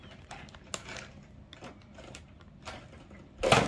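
Light, scattered clicks and taps of hands handling plastic Lego bricks on the built castle, with one louder brief noise a little before the end.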